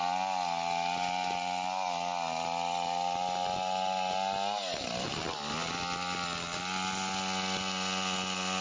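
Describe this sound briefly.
Large Stihl chainsaw cutting into a thick log at high throttle, its engine note sagging under load and picking back up several times.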